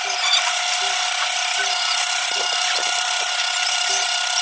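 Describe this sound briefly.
A metal spoon scraping seeds out of a halved papaya on a plastic cutting board.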